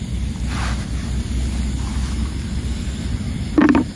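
Low steady background rumble, then near the end one short, loud knock: a snail's shell dropped into a plastic bucket.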